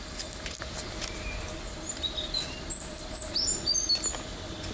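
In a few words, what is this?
knife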